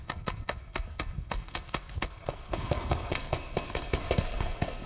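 Paintball marker firing rapidly, about five or six shots a second, with the run stopping a little over one and a half seconds in. Fainter, scattered paintball shots carry on after.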